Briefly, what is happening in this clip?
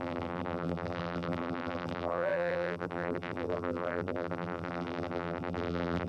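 Motorboat engine running steadily while the boat is under way, a constant even hum.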